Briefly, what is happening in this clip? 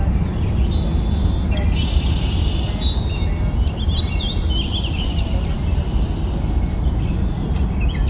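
Small birds chirping and trilling in quick repeated runs over a steady low outdoor rumble.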